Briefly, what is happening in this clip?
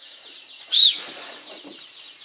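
Small birds chirping.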